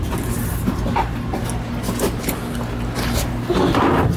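Hollow knocks and rubbing of a plastic toddler roller coaster's car and track as it is handled, with a louder scraping burst about four seconds in, over a steady low hum.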